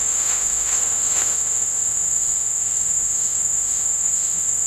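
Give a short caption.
A steady, high-pitched chorus of insects shrilling without a break.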